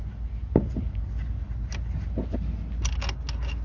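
Socket wrench on an extension bar loosening a 13 mm nut on a car's starter motor: scattered knocks and scrapes of the tool against metal, then a run of quick ratchet clicks near the end.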